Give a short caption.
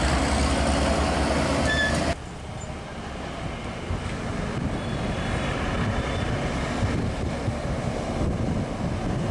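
Heavy diesel container trucks and motorcycles passing on a busy road, a steady, loud engine and traffic rumble.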